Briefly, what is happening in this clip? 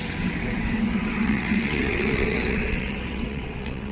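Passenger train running past a station platform with a steady rumble of wheels and coaches.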